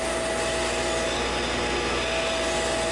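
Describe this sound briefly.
Hydraulic press brake running steadily while its round-nosed punch slowly bends an aluminum sheet, with a few held tones changing in pitch as the ram works.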